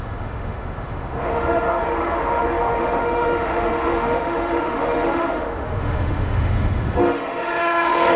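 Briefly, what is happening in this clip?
Norfolk Southern freight train led by a GE C40-8W diesel approaching, its engines rumbling and growing louder.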